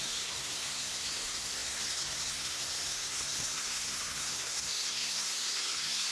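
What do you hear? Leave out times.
Chicken pieces frying in hot oil in a pan on a camp flat burner.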